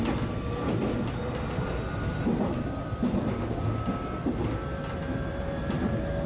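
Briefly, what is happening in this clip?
Nankai 8300 series electric train running, with a steady rumble, repeated clicks from the rails and a whine that rises slowly in pitch.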